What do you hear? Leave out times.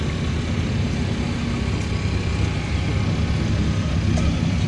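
Kia Sportage engine idling steadily, loud from the open engine bay.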